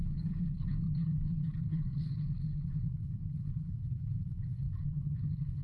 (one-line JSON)
{"title": "Lithuania, metallic fence", "date": "2020-03-30 17:15:00", "description": "contact microphones and geophone on the fence", "latitude": "55.61", "longitude": "25.48", "altitude": "92", "timezone": "Europe/Vilnius"}